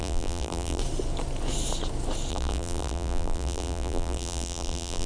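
A person chewing a mouthful of burger with the mouth closed: many small wet clicks, with two short hissy breaths, about two seconds in and near the end, over a steady low hum.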